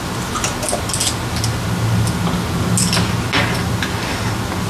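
Light clicks and taps of small tools and parts being handled on a soldering workbench, with one sharper click about three and a half seconds in, over a low steady hum.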